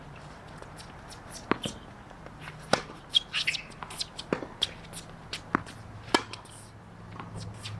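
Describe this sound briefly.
Tennis rally play.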